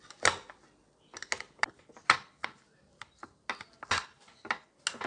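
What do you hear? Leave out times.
Wire potato masher pressing down on a boiled potato and knocking against a glass baking dish.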